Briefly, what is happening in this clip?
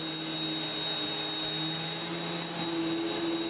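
A 5-horsepower shop vac and a gutted Bissell upright's brush-roll motor running together, vacuuming carpet through a hose: a loud steady whine with high whistling tones over a lower hum.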